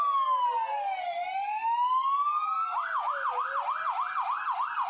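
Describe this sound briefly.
Sirens of several fire engines start together, their slow wails rising and falling out of step with one another.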